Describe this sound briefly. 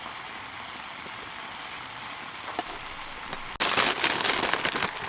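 A kitchen knife chops garlic chives on a wooden cutting board, a few sharp cuts.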